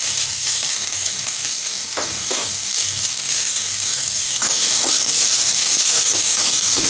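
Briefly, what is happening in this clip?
Cauliflower florets sizzling as they fry in a metal pan, with frequent scrapes and taps of stirring.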